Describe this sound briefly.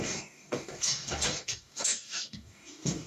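Scattered knocks, clicks and rustles of tools and materials being handled, irregular and unevenly spaced.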